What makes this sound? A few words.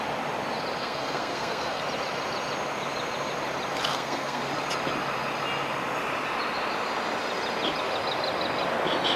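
traffic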